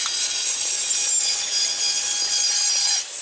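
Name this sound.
power tool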